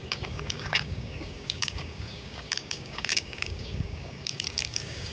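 Cooked crab claw shells cracking and snapping as they are broken apart by hand: a string of short, irregular cracks and clicks.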